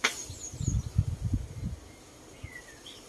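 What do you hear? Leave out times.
Wind buffeting the microphone in irregular low gusts.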